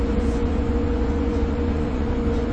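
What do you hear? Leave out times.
Steady background hum made of a few faint, unchanging tones over a low drone.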